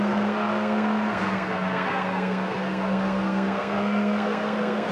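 Mazda Roadster (MX-5) race cars' four-cylinder engines running at speed through a corner, heard from trackside. It is a steady engine note that holds, then jumps up or down in pitch a few times, over a haze of tyre and wind noise.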